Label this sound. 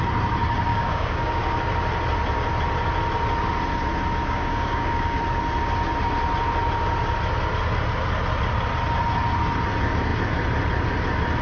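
truck engine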